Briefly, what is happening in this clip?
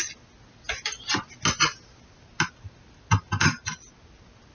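Scissors trimming the paper edge of a collaged journal cover: a string of short snips at an uneven pace.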